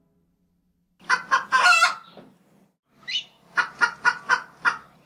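A chicken clucking in quick runs of short clucks, about four a second, starting a little under one and a half seconds in, with a longer drawn-out cluck near the end.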